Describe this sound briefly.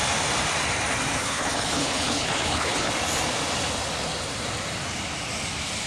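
A procession of tow trucks (wreckers and a flatbed) driving past one after another: engines running and tyre noise on the wet road, swelling and fading as each truck goes by.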